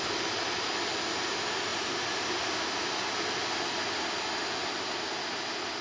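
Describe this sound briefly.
Bombardier Challenger business jet's twin rear-mounted turbofan engines running at taxi power.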